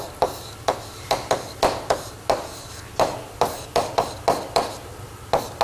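Chalk tapping and scraping on a blackboard as an equation is written: a quick, faint series of sharp taps, about three a second, with a short pause near the middle.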